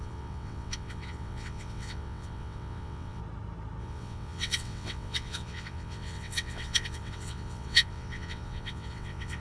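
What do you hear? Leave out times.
Steady low rumble of a car cabin, with scattered light clicks and taps as a small die-cast toy car is turned over in a hand.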